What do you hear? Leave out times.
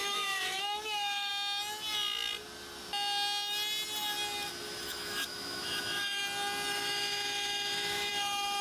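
DeWalt compact router running as it cuts along the edge of a reclaimed white pine board, its whine wavering and dipping as the bit bites into the wood.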